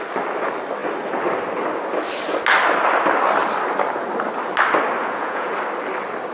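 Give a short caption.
Gunfire from an armed clash: about seven single shots at irregular intervals, each trailing an echo.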